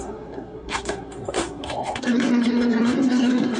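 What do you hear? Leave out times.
A large dog crunching dry kibble and nosing it around a stainless steel bowl, giving scattered small clicks and clinks.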